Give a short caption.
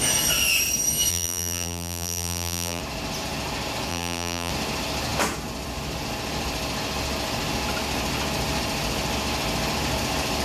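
Aluminium-cutting saw running with a steady hum.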